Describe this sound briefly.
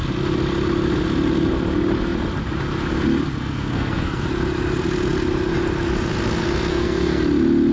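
Crossfire RM 250 dirt bike's single-cylinder engine running under way, heard from the rider's seat, its pitch stepping up and down with throttle and gear changes.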